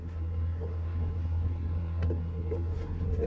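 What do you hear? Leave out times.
Skateboard wheels rolling over paving stones: a steady low rumble.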